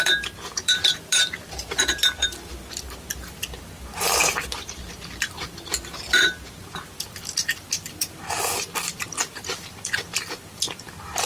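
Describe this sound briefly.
Close-miked eating of thick noodle soup: chewing and slurping mouth sounds, with a metal spoon clinking against the ceramic pot now and then.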